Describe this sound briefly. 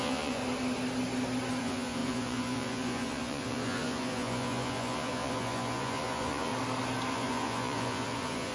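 Steady machine hum from a powered-up Citizen M20V CNC Swiss lathe, its motors and cabinet cooling fans running, with a low electrical drone.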